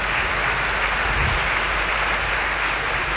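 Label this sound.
audience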